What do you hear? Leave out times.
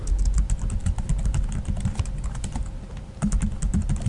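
Fairly quiet typing on a computer keyboard: several runs of quick keystrokes separated by short pauses.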